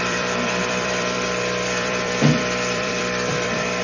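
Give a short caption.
Hantop portable milking machine's electric vacuum pump running with a steady hum while milking a dairy goat.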